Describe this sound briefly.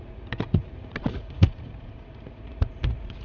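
Computer keyboard typing.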